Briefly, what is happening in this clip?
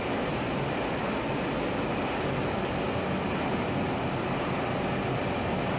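Crabtree tin plate printing line running: a loud, steady mechanical din with a hiss on top.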